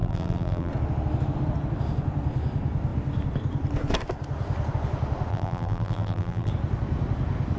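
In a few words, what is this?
motorcycle engine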